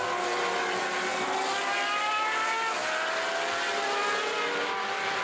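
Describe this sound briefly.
Several open-wheel single-seater race cars lapping at full race pace, their engines overlapping as they rise and fall in pitch through gear changes, braking and acceleration, with cars passing one after another.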